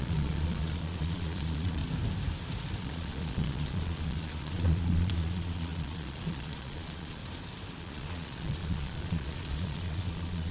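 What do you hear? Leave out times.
Low, steady road and engine rumble inside a moving car.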